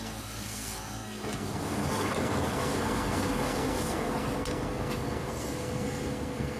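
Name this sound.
machine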